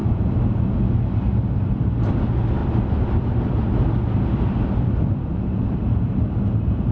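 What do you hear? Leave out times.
Steady running noise of an N700-series (7000-series) Shinkansen heard inside the passenger cabin at speed.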